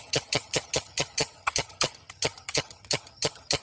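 Paintball marker fired in a rapid string of shots, about four to five a second, at a steady pace.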